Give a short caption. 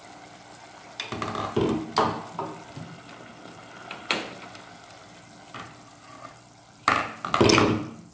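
Pot lids and pans clinking and clattering on a gas stovetop as they are lifted and set down.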